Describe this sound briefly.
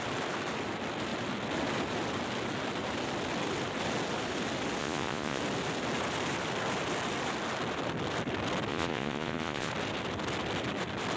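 Wind rushing over a phone microphone on a moving vehicle, with road noise beneath.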